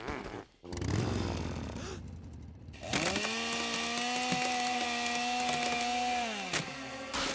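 Gas chainsaw revving: a rough burst, then the engine is held at high revs in a steady whine for about three and a half seconds before it drops off. A short burst of revving follows near the end.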